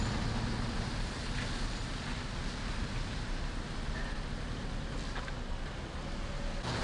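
Street traffic on a rain-wet road: a steady noise of cars running and passing.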